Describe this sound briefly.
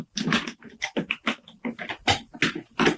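A sneaker box being handled while its slip-on shroud is worked off it: a string of short, irregular scrapes, rustles and taps.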